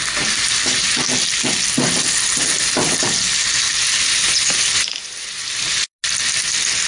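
Onions, peppers and chillies frying in hot olive oil in a thin iron pan, a steady crackling sizzle. The sizzle drops away about five seconds in, cuts out for a moment, then comes back.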